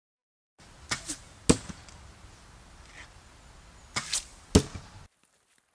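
Two arrow shots from a compound bow, about three seconds apart. Each is two quick sharp snaps followed a moment later by a louder sharp hit, the arrow striking the target. The sound cuts in and out abruptly.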